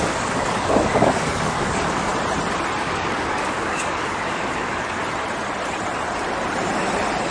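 Steady rushing wind noise on the microphone of a rider moving along on an electric unicycle.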